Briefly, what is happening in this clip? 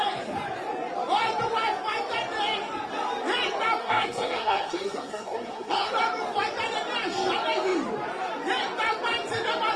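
Many people praying aloud at once: a steady babble of overlapping voices in a reverberant hall, with women praying into microphones amplified above the rest.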